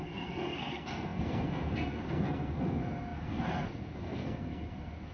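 Tour bus driving up a ferry's steel loading ramp: its engine pulling under load with a heavy rumble and clatter of the steel ramp plates under the wheels, loudest about one and a half to two and a half seconds in and easing off toward the end.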